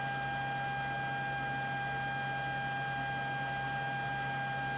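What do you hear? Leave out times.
JKM flow bench running steadily under test, pulling air through a cylinder head's intake port with the valve lifted 0.500 inch at about 28 inches of water of test pressure. It gives a constant high whine with several overtones over a low hum and a rush of air, unchanged throughout.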